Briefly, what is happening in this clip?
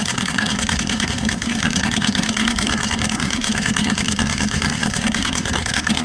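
De Tomaso Pantera's Ford 351 Cleveland V8 (5.8 L) idling steadily through its exhaust.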